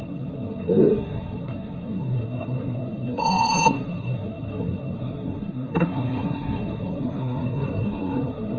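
Compaq LTE 5280 laptop's built-in speaker giving a single steady half-second beep about three seconds in as it reboots: the POST beep that signals the power-on self-test has passed. A brief low pitched sound comes earlier, and a single click follows about five and a half seconds in.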